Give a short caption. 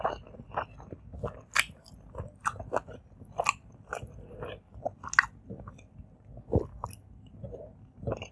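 Close-miked mouth sounds of eating chicken curry and rice by hand: steady chewing with many short, wet smacks and clicks.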